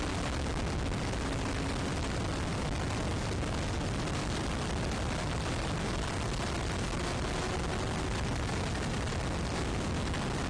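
Motorcycle at track speed heard from an onboard action camera: steady, loud wind rush on the microphone, with the engine's note faintly underneath, its pitch drifting down and back up.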